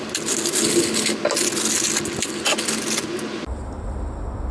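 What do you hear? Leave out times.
A cardboard blind box being opened and a clear plastic bag of small plastic figure parts crinkling and rustling as it is opened, with scattered sharp clicks and taps.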